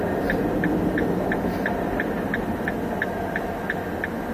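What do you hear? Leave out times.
Freight train rolling through a level crossing, its wheels on the rails making a steady rumble.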